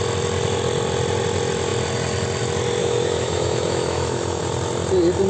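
Small portable electric air compressor of the handheld tyre-inflator type running steadily with an even hum, pressurising a diaphragm pressure gauge to about 2 kg/cm².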